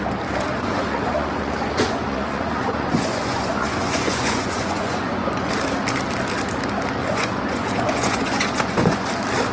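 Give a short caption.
Plastic packaging crinkling and rustling as wrapped clothing items are handled and unpacked, with a few sharper crackles and soft knocks, over a steady low background hum.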